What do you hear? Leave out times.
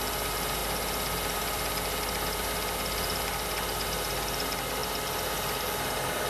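BF45 CNC milling machine steadily milling a steel plate with a small end mill, the spindle and cut making a steady mechanical noise with a high whine.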